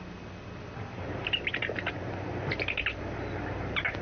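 Small animal's high-pitched squeaking: a quick cluster of short chirps about one and a half seconds in, a second cluster about a second later, and one more squeak at the end.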